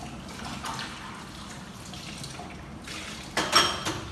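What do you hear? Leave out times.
Washing by hand at a kitchen sink: water splashing and dripping, with scattered knocks and clinks.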